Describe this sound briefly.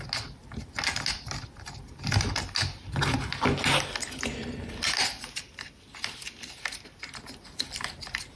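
Handling noise as a round patch (sandwich) antenna is screwed onto the receiver module's antenna connector on FPV goggles: scattered light clicks and small scrapes of plastic and metal.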